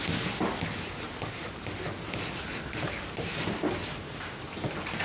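Writing on a classroom blackboard: a quick series of short, faint scratchy strokes.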